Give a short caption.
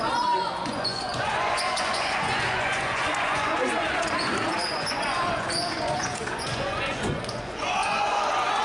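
Basketball dribbled on a hardwood gym floor during live play, with a steady murmur of spectators' voices, all echoing in the gymnasium.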